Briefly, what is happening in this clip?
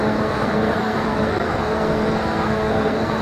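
RC model airplane's motor and propeller running steadily in flight, heard through the onboard camera: an even hum at a constant pitch over rushing wind noise.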